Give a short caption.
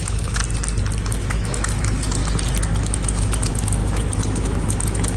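Two kittens lapping runny food from small bowls: a steady patter of quick wet clicks, over a low steady hum.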